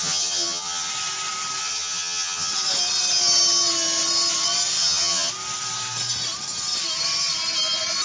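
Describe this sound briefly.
Cordless angle grinder with a cut-off disc cutting into the steel casing of a car oil filter held in a vise.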